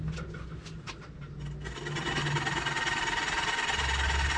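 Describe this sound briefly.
A small electric motor running in long spells with a steady whine, stopping briefly several times and starting again. A few clicks and knocks from handling come before it starts.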